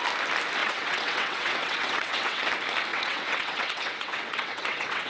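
Audience applauding: a loud, dense patter of many hands clapping.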